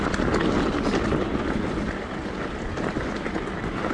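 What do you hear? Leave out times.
Wind rushing over the microphone and tyres rolling on a dirt trail as an e-bike rides downhill, with small rattles and knocks throughout.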